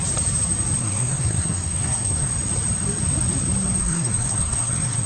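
Steady high-pitched drone of insects over a low, even rumble.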